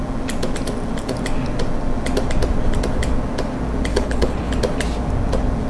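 Light, irregular clicks and taps, a few a second, from handwriting fractions onto an on-screen worksheet, over a faint low hum.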